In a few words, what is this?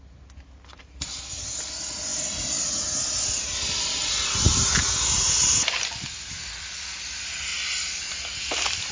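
hiss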